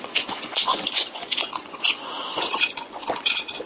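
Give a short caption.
Close-miked chewing of pizza: a dense, irregular run of wet mouth clicks and smacks.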